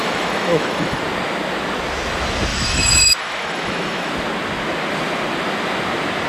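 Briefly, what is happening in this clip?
Surf washing against a rocky shore, with wind buffeting the microphone.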